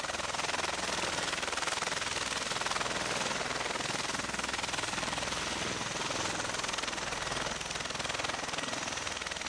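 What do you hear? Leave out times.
MV-22 Osprey tiltrotor aircraft running close by as they land and sit on the ground, a loud, steady rush of rotor wash and turbine noise with a fluttering rotor beat.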